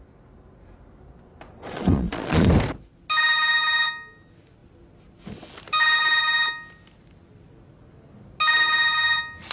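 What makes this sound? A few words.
cell phone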